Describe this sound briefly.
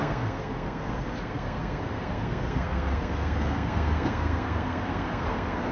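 Steady road-traffic rumble.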